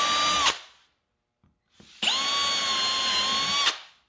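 Cordless drill boring holes through HDF-faced plywood with a twist bit: one run ends under a second in, then after a short pause a second hole is drilled in a run of under two seconds, the motor whine holding a steady pitch.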